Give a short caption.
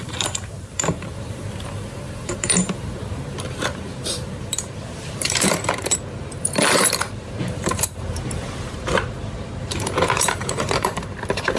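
Small metal parts and tools clinking and knocking against one another and a hard surface, in irregular sharp clicks and taps, as in hands-on engine work.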